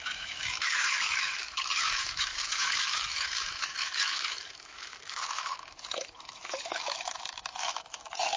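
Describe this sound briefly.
Loose freshwater pearls rattling and grinding against each other in a small plastic jar as it is shaken and handled, in irregular bursts with short pauses.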